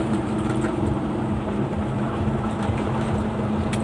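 Semi truck's diesel engine droning steadily at highway speed, heard from inside the cab over road rumble. A single sharp click comes near the end.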